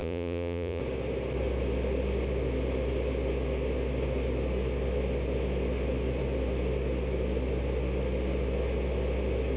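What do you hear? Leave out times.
Steady drone of a Robin light aircraft's piston engine and propeller in cruise, heard inside the cockpit.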